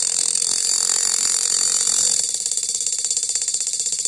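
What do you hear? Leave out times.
High-voltage spark discharge from a homemade lightning simulator, a transformer stepping a few volts up to kilovolts, arcing between its electrodes.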